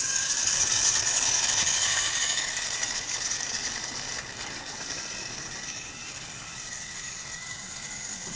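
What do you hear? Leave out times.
Battery-powered TrackMaster toy engine's motor and gearbox whirring steadily as it runs along plastic track pulling trucks. A few clicks come first.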